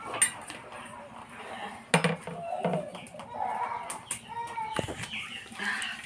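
A few sharp knocks and clatters at a wood cooking fire under a wide metal pan, the loudest about one and a half seconds in, with hens clucking and faint voices in the background.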